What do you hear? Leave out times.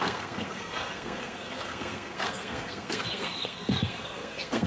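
Birds calling outdoors.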